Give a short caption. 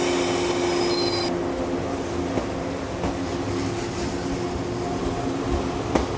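A 169 series electric multiple unit pulls out and gathers speed. Its traction motors whine and rise in pitch, and the wheels clack over the rail joints.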